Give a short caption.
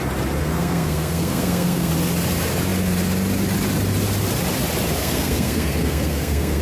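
Off-road jeeps driving through a shallow, rocky river: their engines run with a shifting, rising note while water splashes around the wheels over the steady rush of the current.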